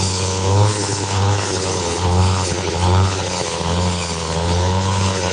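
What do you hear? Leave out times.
Small two-stroke engine of a handheld power tool running under load, its revs rising and falling over and over as it cuts.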